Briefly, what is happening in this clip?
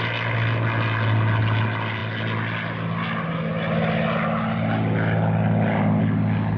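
P-51 Mustang's V-12 piston engine and propeller as the aircraft makes low passes.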